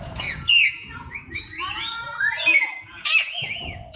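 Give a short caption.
Monkeys squealing and chirping, several high calls overlapping, many of them sliding down in pitch.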